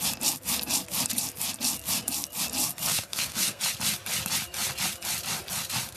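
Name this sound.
scraping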